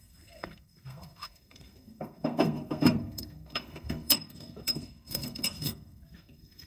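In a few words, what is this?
filler cap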